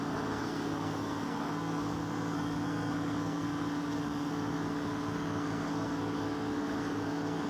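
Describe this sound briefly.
Asphalt paver's diesel engine running steadily, an even hum with several steady tones.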